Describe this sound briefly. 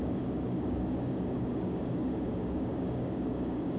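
Cabin sound of a Bombardier Q400's turboprop engines and propellers running: a loud, steady drone heard from inside the aircraft.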